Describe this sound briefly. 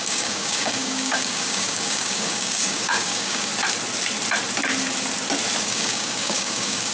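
Fried rice with chicken and egg sizzling in a nonstick frying pan as a plastic spatula stirs and scrapes it, with irregular sharp taps of the spatula against the pan.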